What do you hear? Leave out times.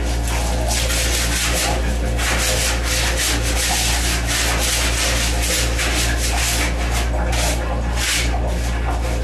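A toilet being scrubbed by hand: runs of quick rubbing strokes with brief pauses, over a steady low hum.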